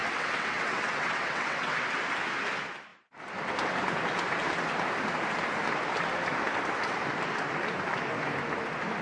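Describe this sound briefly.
Audience applauding steadily, slowly fading.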